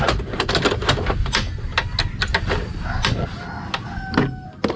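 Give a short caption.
Irregular sharp clicks and clatter of an aluminium mess tin, its lid and folding wire handles, being handled and set on the grate of a portable butane gas stove.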